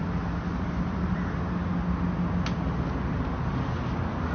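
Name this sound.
motor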